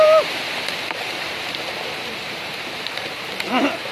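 A puppy gives a short, level whine right at the start and a brief yelp nearly four seconds in, over a steady hiss.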